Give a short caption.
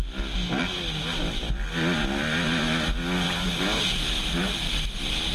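Motocross bike engine, heard from on the bike, revving up and down over and over as it accelerates out of turns and backs off for jumps. A steady hiss runs under it, with a few sharp knocks along the way.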